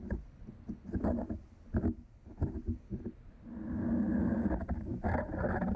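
Nero ice augers, 130 mm then 150 mm, breaking through the last of the ice, heard underwater through a GoPro's built-in microphone: a run of sharp cracks and knocks as the auger flight breaks off the remaining ice edges, with a longer grinding rumble about three and a half seconds in. The larger the auger, the more of these noises, which scare the fish below.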